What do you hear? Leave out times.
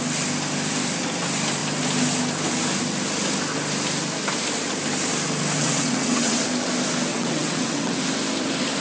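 Stainless steel rice packing machine with bucket elevator starting up abruptly and running. Motors hum steadily under a loud, even hiss, with a faint regular pulsing throughout.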